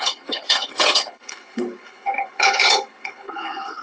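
Steel bolts clinking against a steel suspension bracket and truck frame as they are pushed into their holes by hand: a run of short, sharp metallic clicks in the first second or so and another cluster near three seconds in.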